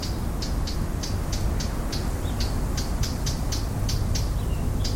Brightling Down, East Sussex - Blackcap, Willow Warbler
Tascam DR-05 internal mic with wind muff.
Robertsbridge, UK, 16 April 2017